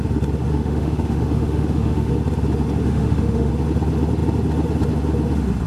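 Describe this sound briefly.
Exhaust of a Mercedes 380SL with a swapped-in GM LS V8, running through C5/C6 Corvette exhaust manifolds and a straight pipe to a single muffler with no resonator.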